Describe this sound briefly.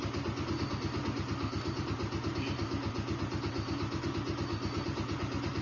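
Motorcycle engine idling steadily, with an even, rapid pulse.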